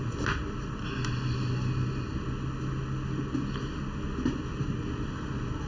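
A few sharp computer-mouse clicks over a steady low background hum. Two clicks come close together near the start and one comes about four seconds in.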